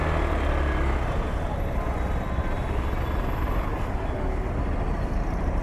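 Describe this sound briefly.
Hero XPulse 200's single-cylinder engine running as the motorcycle rolls off at low speed, a steady low rumble, with city traffic noise mixed in.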